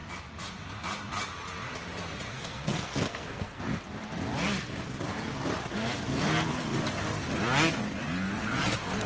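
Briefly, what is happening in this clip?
Several small youth dirt-bike engines revving and riding past one after another, their pitch rising and falling as each goes by, with a few loud peaks as bikes come close.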